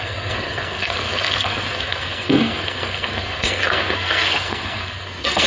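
Spatula stirring a thick potato and vegetable curry in a metal kadai, the gravy sizzling steadily as it cooks down, with a sharp clink of the spatula on the pan about three and a half seconds in and a few more knocks near the end.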